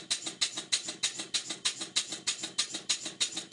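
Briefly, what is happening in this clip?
Stuart 5A model steam engine running on compressed air.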